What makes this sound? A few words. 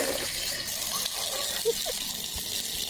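pouring water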